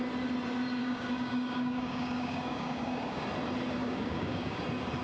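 Freight train tank cars rolling past on the rails: a steady, even rumble with a strong low hum and several fainter higher tones held throughout.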